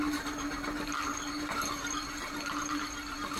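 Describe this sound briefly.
Musique concrète noise piece made of modified recordings of found instruments.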